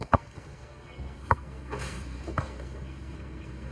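A basketball striking the rim and backboard of an outdoor hoop in a short clatter, then bouncing on the ground twice more, about a second apart, each bounce weaker.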